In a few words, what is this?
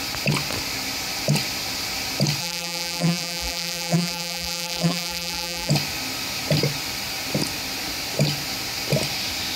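airlock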